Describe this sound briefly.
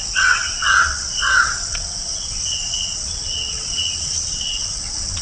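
Steady high drone of crickets and other insects.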